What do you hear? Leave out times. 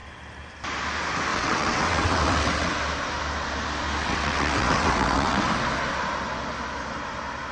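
Road traffic.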